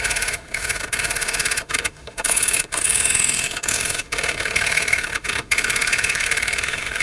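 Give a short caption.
A fine saw blade cutting through a thin hardwood handle scale.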